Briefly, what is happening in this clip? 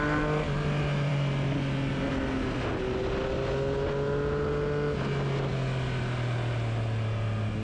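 Yamaha MT-09's inline three-cylinder engine running under way on a winding road, with wind rushing past.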